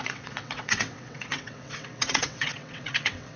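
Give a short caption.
Typing on a computer keyboard.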